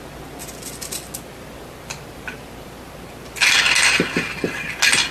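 Hard toy pieces clattering and rattling, a dense run of sharp clicks starting suddenly about three and a half seconds in, after a few faint ticks.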